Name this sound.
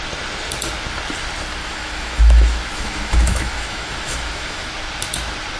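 mouse and keyboard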